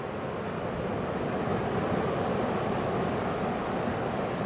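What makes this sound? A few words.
river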